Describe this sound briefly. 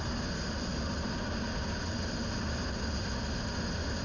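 Racing riverboat's engine running steadily at speed, a loud unbroken drone under a rushing noise, heard at a helmet-mounted camera.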